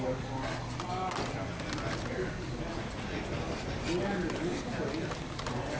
Goss - Grove, Boulder, CO, USA - McGucks